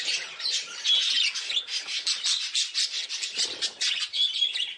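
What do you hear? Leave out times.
A flock of budgerigars chattering and warbling in a continuous stream of high-pitched chirps.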